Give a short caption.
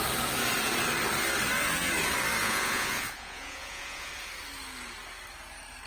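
Corded angle grinder with a cutoff wheel cutting through the metal windshield pillar of a truck cab.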